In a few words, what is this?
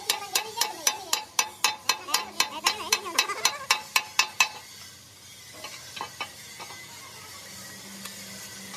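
hammer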